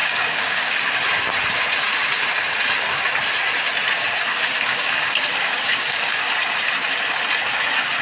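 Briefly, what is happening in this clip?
Heavy tropical rain pouring down steadily in a dense, even hiss.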